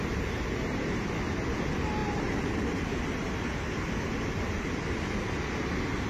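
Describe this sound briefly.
Steady, deep roar of water plunging over Niagara's Horseshoe Falls.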